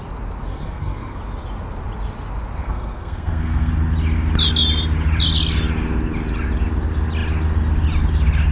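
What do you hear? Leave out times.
Small songbirds chirping and singing in quick repeated phrases throughout.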